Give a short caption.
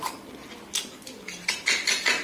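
Close-miked eating sounds: scattered crisp clicks and crackles.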